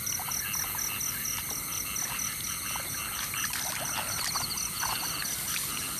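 Field insects chirping in a steady rhythm, about three to four high chirps a second, joined by a second insect's fast trill about four and a half seconds in, with scattered soft clicks and rustles.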